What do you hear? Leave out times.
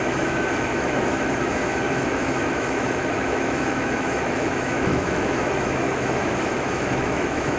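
Meitetsu 6500 series electric train running, heard aboard motor car Mo 6461: a steady rumble of traction motors and wheels on rail.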